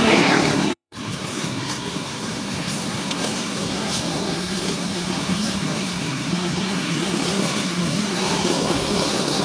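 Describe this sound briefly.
A motor engine running steadily in the background.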